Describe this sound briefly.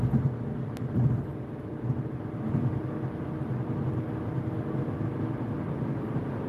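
Steady road and engine noise of a car cruising at motorway speed, heard from inside the cabin.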